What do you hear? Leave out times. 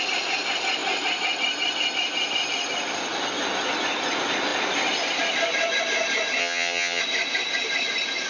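Metal lathe turning cast-iron pipe pieces: the machine runs steadily while the cutting tool squeals with high held tones over the noise of the cut.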